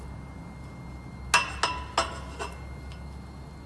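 Needle-nose pliers snipping wires at a stainless steel tower tube: a quick run of about four sharp metallic clicks with a short ring, starting about one and a half seconds in.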